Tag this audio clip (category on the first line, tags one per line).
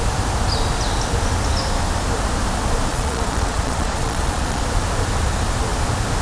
Soundscapes > Nature
raspberry-pi
phenological-recording
field-recording
alice-holt-forest
weather-data
artistic-intervention
natural-soundscape
Dendrophone
data-to-sound
modified-soundscape
nature
sound-installation
soundscape